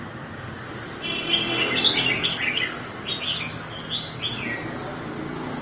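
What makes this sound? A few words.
bulbul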